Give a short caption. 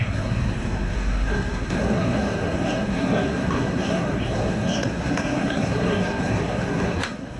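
Small clicks and clinks of a table-fan motor's metal parts being handled and fitted into the motor housing.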